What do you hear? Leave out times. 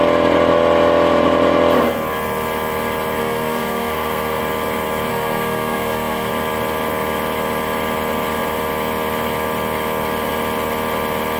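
Small airbrush compressor from a budget nail-salon airbrush kit running with a steady motor hum while paint is sprayed.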